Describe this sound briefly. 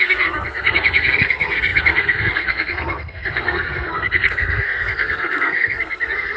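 A dense chorus of many frogs calling at once, their overlapping calls merging into a continuous pulsing trill.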